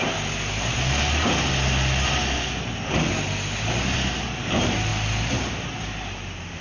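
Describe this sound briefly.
Tractor engine running while its hydraulic tipping trailer unloads a load of sand.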